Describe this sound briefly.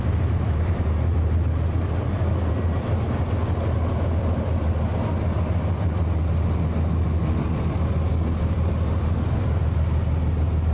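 Freight train hauled by several diesel-electric locomotives passing close by, their engines making a steady, loud low drone over the noise of the train on the rails.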